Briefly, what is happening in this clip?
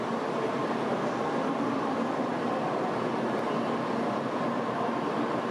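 923 series "Doctor Yellow" shinkansen inspection train slowly arriving along the platform: a steady, even rush and hum with a faint high tone running through it.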